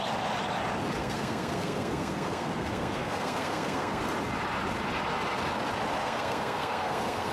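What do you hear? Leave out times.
Airbus A320 airliner's jet engines on final approach: a steady rumble.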